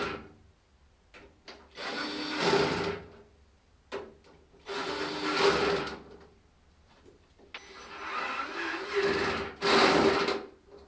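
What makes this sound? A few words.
cordless drill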